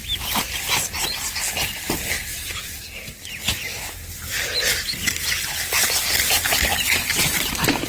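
A group of ducklings peeping, short high chirps scattered irregularly, with a few sharp clicks near the end.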